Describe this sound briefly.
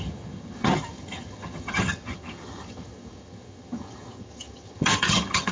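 Portable cassette gas stove being handled: a run of sharp clicks and knocks as its gas-canister compartment is worked and the cover shut.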